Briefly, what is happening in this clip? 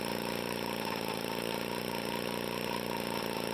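Small two-stroke engine of a Jiffy gas ice auger running at low speed.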